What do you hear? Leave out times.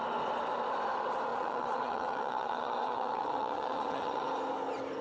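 Radio-controlled model trucks running, their onboard sound units playing a steady diesel truck engine sound.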